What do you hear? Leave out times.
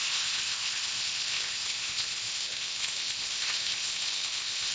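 Sliced fatty meat sizzling as it fries in a small aluminium camping pot on a portable gas stove, a steady hissing spatter.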